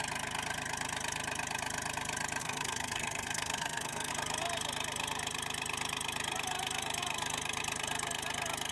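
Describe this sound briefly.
Mahindra B275 DI tractor's three-cylinder diesel engine running steadily and loudly under load as it tries to pull a loaded sand trolley through soft sand.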